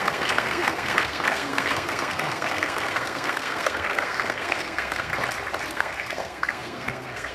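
Audience applauding, many hands clapping at once and slowly dying down toward the end.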